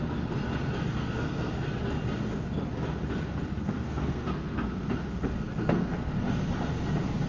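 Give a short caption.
Shopping cart rolling over a hard store floor, a steady rumble and rattle from its wheels and frame.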